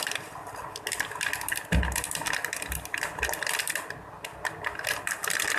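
Plastic snack wrapper crinkling and crackling as hands twist and tear it open, a dense irregular run of crackles, with a dull knock about two seconds in.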